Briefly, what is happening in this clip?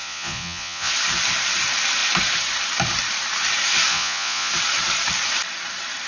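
Scattered knocks and taps as canned luncheon meat is shaken and knocked out of its metal tin onto a wooden cutting board.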